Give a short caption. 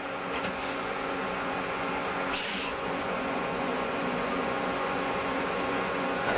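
Citizen A20VII CNC Swiss-type lathe running as it machines a brass part: a steady machine hum with a pulsing low tone that grows slowly louder.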